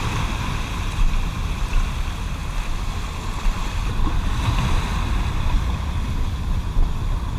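Strong surf surging and washing over a rocky reef shore, with wind buffeting the microphone in a steady low rumble.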